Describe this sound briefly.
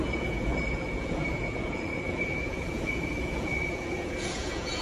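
Steady workshop machinery noise.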